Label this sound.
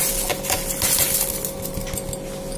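spices in jar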